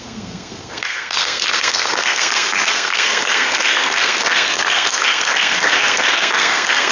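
Audience applause that breaks out about a second in, after a short quiet, and goes on steadily as many hands clapping.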